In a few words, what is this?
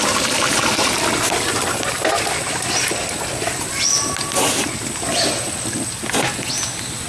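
water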